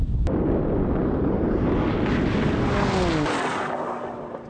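Porsche 911 flat-six at full throttle passing close by at high speed, its engine note dropping sharply in pitch as it goes past about two and a half seconds in, then fading away as the car recedes. Wind buffets the microphone for the first half-second.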